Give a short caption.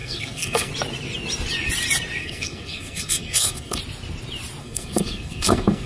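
Kitchen knife chopping and slicing Chinese kale leaves and stems on a wooden cutting board: irregular sharp knocks of the blade hitting the board.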